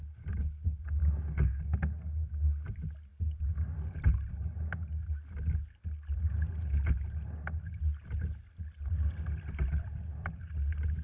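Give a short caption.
A sliding-seat rowing wherry under way, its cedar-framed, cloth-covered hull carrying a steady low rumble of water, with sharp knocks from the oars and oarlocks through the strokes and a faint steady whine; the level rises and falls with the strokes.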